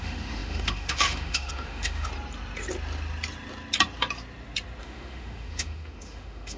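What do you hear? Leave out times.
Metal spoon clinking and scraping against a ceramic bowl, with close-up chewing and eating sounds, over a low steady hum.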